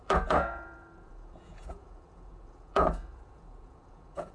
Sound effects > Objects / House appliances
A metal bucket picking up and putting down.